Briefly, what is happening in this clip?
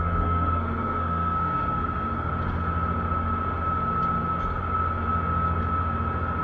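A fishing boat's engine running steadily: a constant low hum with a steady high-pitched whine over it.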